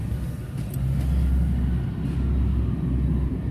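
A low, steady engine rumble, with a short sharp click about half a second in.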